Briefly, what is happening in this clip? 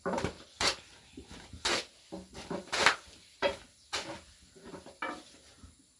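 Long thin wooden rolling pins knocking and clacking on round wooden boards as thin flatbread dough is rolled out and flipped.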